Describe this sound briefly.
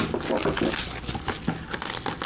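Trading card packs being torn open by hand: wrappers tearing and crinkling in irregular crackles, with clicks and rustles of the cardboard box and cards being handled.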